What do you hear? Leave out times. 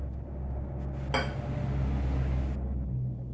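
Glass bowl and glass jar clinking in a run of short ringing clicks while dough is worked by hand.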